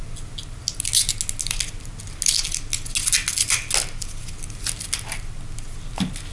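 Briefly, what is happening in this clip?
Plastic and card packaging of a LiPo battery being torn open and crinkled by hand: irregular rustling and crackling with a few sharper ticks.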